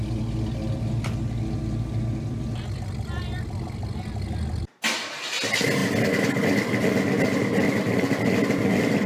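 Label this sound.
car engine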